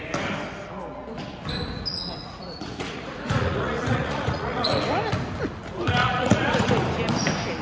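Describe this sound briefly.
A basketball bouncing on a hardwood gym floor, echoing in a large high-ceilinged hall.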